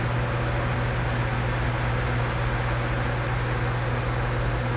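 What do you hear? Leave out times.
Steady fan-like hum and hiss of room background noise.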